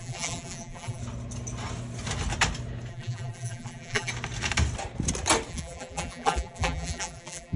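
Scattered light clicks, knocks and rattles of handling at a wire-mesh rabbit hutch, over a low steady hum that stops about three and a half seconds in.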